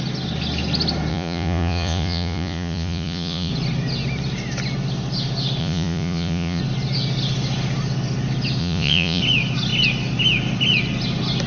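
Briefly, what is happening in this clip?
Locomotive of an approaching freight train, heard as a low steady engine drone that grows gradually louder as it nears. Small birds chirp and twitter over it.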